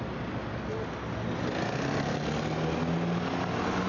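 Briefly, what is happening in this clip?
City street traffic: a steady wash of passing road vehicles and tyre noise.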